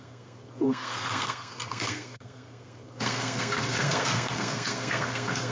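A short vocal sound about a second in, then fast, irregular clicking and rustling from something being handled at an office desk, steady from about three seconds in.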